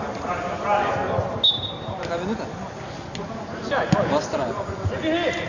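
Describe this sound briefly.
Football being kicked on artificial turf, a few short thuds, with players' voices calling out around it.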